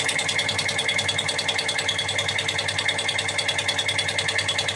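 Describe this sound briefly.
Cummins PT injector flow test bench running its automatic test: the bench's drive runs steadily with a rapid, even knocking as the clamped injector is cycled.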